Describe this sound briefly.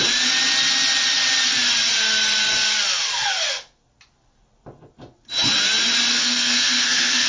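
Cordless drill backing out the screws of an old toilet paper holder's wall bracket.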